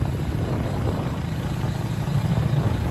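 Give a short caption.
Motorcycle engine and exhaust running steadily with a low, even drone, loud because the muffler is worn and needs replacing.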